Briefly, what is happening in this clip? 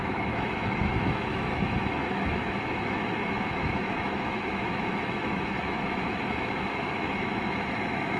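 Brazing torch flame rushing steadily as it heats a copper refrigerant-line joint on a dead air-conditioner compressor until the braze melts, to unsolder the line.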